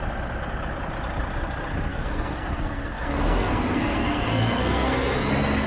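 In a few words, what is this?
truck engine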